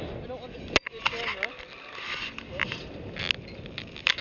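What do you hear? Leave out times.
Skis and poles scraping and shuffling over packed snow while boarding a chairlift.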